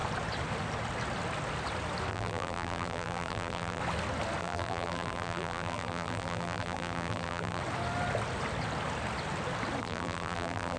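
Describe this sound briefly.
Shallow river rapids: water running steadily over rocks, an even rushing and babbling.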